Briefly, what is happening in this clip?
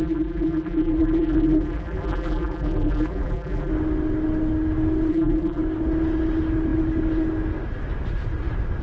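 Ninebot Max G30P electric scooter riding at a steady speed: a steady whine from its hub motor over a low rumble of tyres on pavement and wind.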